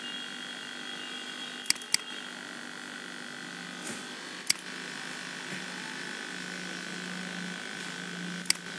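Computer mouse clicking over a steady background hum: a quick double click about one and a half seconds in, then single clicks near the middle and near the end.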